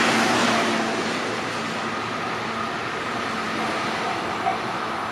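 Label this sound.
train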